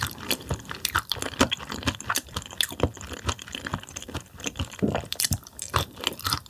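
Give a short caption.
Close-miked chewing of raw damselfish sashimi sliced thin with its tough bones left in: irregular wet crunching and crackling.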